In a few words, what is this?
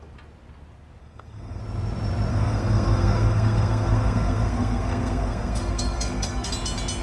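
crossing bell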